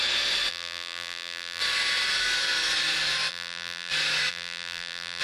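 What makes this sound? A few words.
grinder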